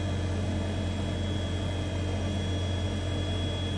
External SCSI storage enclosure noise-drone
Hard-Disk-Drive, Noise, Loopable, Drone, Computer, HDD, Retrocomputing, Disk-Drive, Old, Computer-Fan